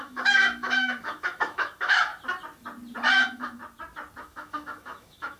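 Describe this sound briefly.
A flock of hens and chicks.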